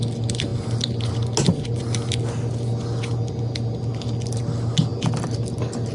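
Scattered small plastic clicks and taps as a NiMH receiver battery pack and its wires are pushed into a plastic RC receiver box and the lid is pressed on, the sharpest click about a second in. A low steady hum runs underneath.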